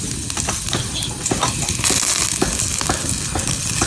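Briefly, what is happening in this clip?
Chicken drumsticks sizzling over a small charcoal grill, with frequent sharp pops and crackles.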